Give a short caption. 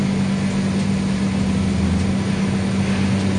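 A steady low hum at one unchanging pitch.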